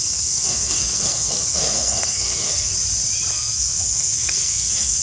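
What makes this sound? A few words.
insects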